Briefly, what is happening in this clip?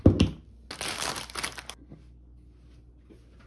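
Kitchen handling sounds.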